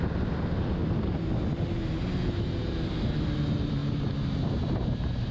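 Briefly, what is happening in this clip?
Honda CBR125R's single-cylinder 125 cc engine running hard on track, its note shifting a little in pitch, under heavy wind rush over the onboard microphone.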